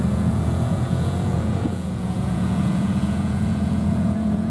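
Engines of a lifted mega mud truck and big-tyred side-by-sides running at low revs, a steady deep hum that swells slightly in the second half.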